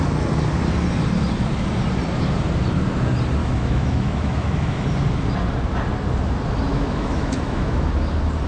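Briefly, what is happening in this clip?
City street traffic.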